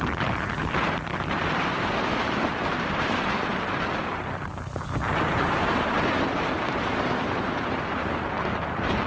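Strong wind rushing over the microphone at riding speed on a motorcycle, with the engine's low hum underneath. The wind eases for a moment about five seconds in.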